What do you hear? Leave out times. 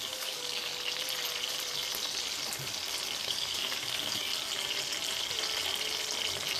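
Besan-and-cornflour-coated rohu fish pieces shallow-frying in hot oil in a pan, a steady sizzle.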